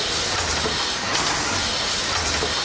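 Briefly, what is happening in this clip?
Bratch steam engine running steadily.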